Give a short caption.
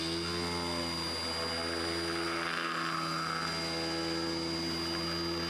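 CNC machine's DC spindle motor running, with a thin steady high whine at the pitch of its 5 kHz PWM drive while a 1/8-inch Dremel bit cuts into aspen.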